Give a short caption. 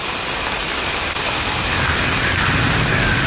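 Stormy night ambience fading in from silence: an even hiss of rain with scattered ticks of drops and a faint steady insect trill, slowly growing louder.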